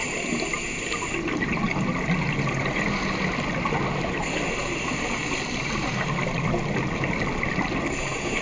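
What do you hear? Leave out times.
A scuba diver's breathing heard underwater through the camera housing.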